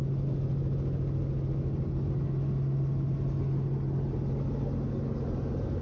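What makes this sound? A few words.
helicopter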